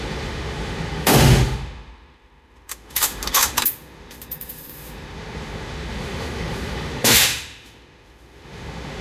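Two shots from a Ruger American bolt-action rifle in .308 Winchester, about six seconds apart. Between them the bolt is worked by hand with a quick series of sharp metallic clicks.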